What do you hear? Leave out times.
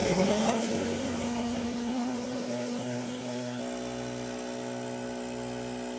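STIHL backpack leaf blower running with a steady engine note and a rush of air.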